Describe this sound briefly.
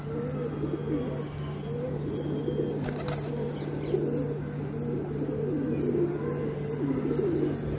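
A flock of domestic high-flyer pigeons (Shahjahanpuri kaldume) cooing continuously, many calls overlapping, over a steady low hum.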